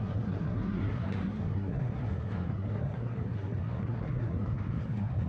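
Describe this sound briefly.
Marine One helicopter flying off, a steady drone of rotor and turbine engines.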